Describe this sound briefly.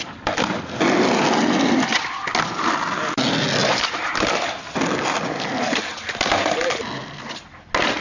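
Skateboard wheels rolling on asphalt, broken by many sharp clacks of the board's tail and deck hitting the pavement as tricks are popped, landed and missed.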